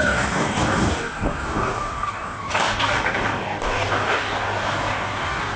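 Small roller coaster train rolling past on its steel track, a low rumble with a whine that falls in pitch, fading over about three seconds. A short hiss follows about two and a half seconds in.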